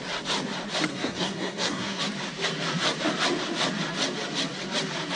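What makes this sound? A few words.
handsaw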